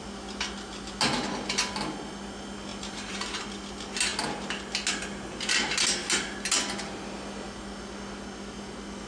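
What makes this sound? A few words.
cage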